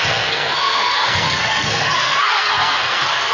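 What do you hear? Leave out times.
Sneakers squeaking on the court floor as volleyball players move during a rally, with a couple of sharp hits of the ball.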